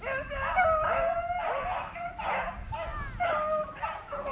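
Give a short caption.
A pack of rabbit hounds baying and yelping continuously while running a rabbit in full chase. Several dogs cry at once at different pitches.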